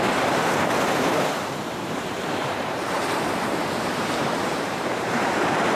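Ocean surf: a wave washes in right at the start, then settles into a steady, quieter wash of water.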